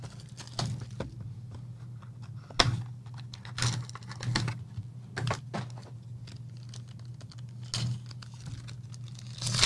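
A trading-card pack's wrapper and cards being handled, faintly: scattered crinkles, rustles and small clicks, over a steady low electrical hum.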